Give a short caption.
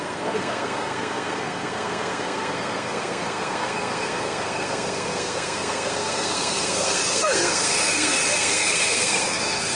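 Outdoor city ambience: a steady rumble of traffic with faint distant voices.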